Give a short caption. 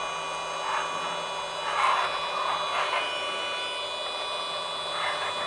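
Mini USB handheld vacuum cleaner's small electric motor running steadily with a whine of several pitches.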